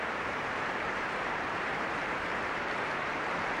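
Large concert-hall audience applauding steadily.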